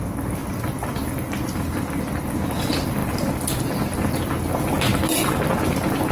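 Pot of chicken and pickled mustard greens soup simmering with a soft, steady bubbling. Near the end a ladle clinks sharply against the pot once, then two or three times more, as the soup is stirred.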